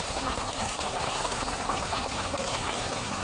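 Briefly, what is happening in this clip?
Thick pork and potato curry bubbling and sizzling in a metal wok, with a metal spatula stirring and now and then clicking and scraping against the pan.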